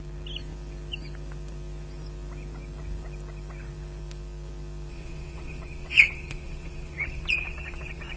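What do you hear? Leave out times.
Osprey calls.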